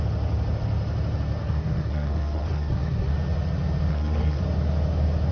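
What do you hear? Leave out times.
Engine of a BS6 bus, heard from the driver's cabin while it drives along the highway.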